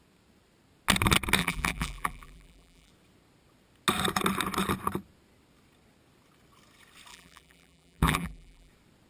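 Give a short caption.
Handling noise from the camera being moved.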